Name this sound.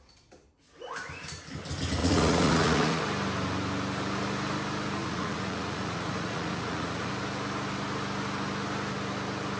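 lawnmower engine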